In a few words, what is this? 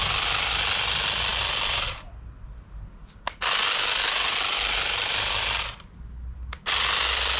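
grass shears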